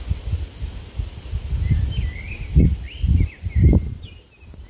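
Outdoor ambience: wind buffeting the microphone in gusts, loudest about three and four seconds in, over small birds chirping and a steady high insect trill.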